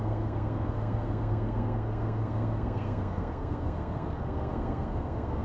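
Steady road noise inside a moving car's cabin at highway speed: tyre and engine drone with a low hum that eases a little about two and a half seconds in.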